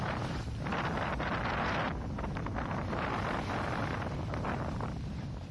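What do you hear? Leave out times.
Wind buffeting the microphone during a fast snowboard run, a continuous low rumble. Over it.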